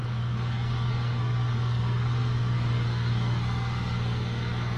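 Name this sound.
bulldozer engine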